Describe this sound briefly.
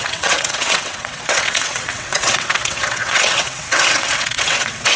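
Crab claws stir-fried in a steel wok: the hard shells clatter and scrape against the metal as a perforated steel skimmer turns them, over a frying sizzle.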